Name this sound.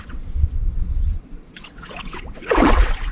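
fish splash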